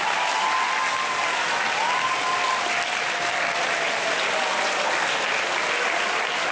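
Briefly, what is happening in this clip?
Audience applauding steadily.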